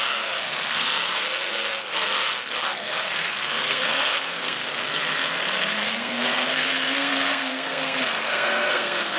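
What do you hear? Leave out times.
Engines of several demolition derby cars revving up and down over one another. Now and then there are sharp crashes as the cars hit each other.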